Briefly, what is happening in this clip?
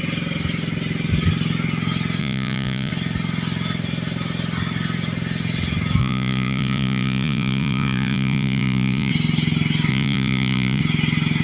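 A steady low motor hum, even in pitch throughout.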